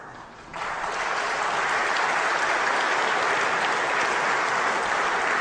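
Audience applauding: a few scattered claps at first, swelling to full, steady applause about half a second in.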